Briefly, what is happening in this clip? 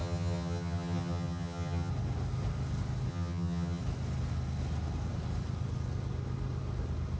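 A freight train passing close by. A GE ES44DC diesel locomotive goes past first, and its low engine rumble carries on and slowly fades as a long string of autorack cars rolls by with steady wheel-on-rail noise.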